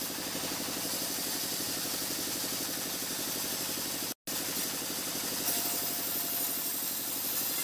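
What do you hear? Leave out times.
Sawmill band saw running steadily, its blade cutting through mahogany boards fed by hand.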